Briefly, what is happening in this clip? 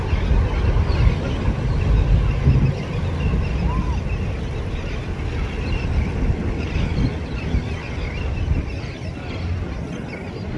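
Outdoor ambience.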